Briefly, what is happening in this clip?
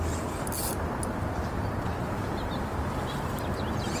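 Spinning reel cranked in short spells as a lure is retrieved, the reel's gears whirring over a steady low background noise.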